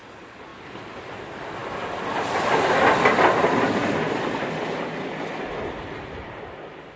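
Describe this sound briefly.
LNER A4 Pacific steam locomotive 60019 Bittern, a three-cylinder 4-6-2, running past at speed with one coach.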